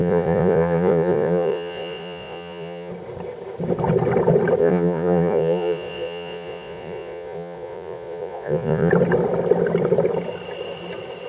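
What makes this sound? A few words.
scuba regulator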